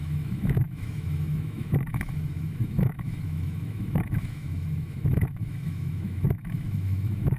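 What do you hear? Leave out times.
Skeeter bass boat running at speed over choppy water: a steady low rumble of wind and running noise.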